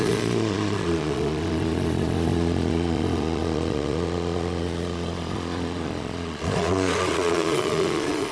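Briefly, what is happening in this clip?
2018 VW Golf GTI Performance's 2.0-litre turbocharged inline-four being free-revved at a standstill.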